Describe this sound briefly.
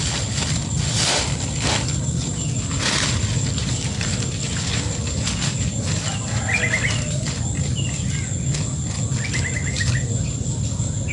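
Footsteps crunching and rustling through dry leaf litter.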